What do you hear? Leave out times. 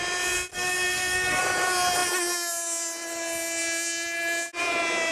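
Electric RC speedboat motor running flat out, a steady high-pitched whine with little change in pitch. The whine breaks off abruptly several times and resumes at a slightly different pitch.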